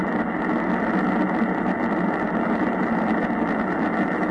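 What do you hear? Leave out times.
Needle-electrode EMG signal played through the EMG machine's loudspeaker: a loud, dense, continuous crackle of many motor-unit discharges, like the full interference pattern of a maximal contraction but arising as spontaneous activity.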